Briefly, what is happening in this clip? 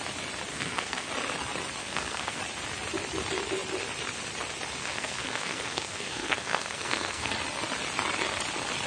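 Steady rain falling on trees and wet rock: an even hiss flecked with the fine patter of drops.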